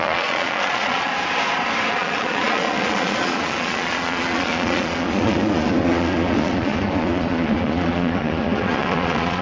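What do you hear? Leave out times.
F-16 fighter jet's single jet engine heard from the ground as it flies aerobatics.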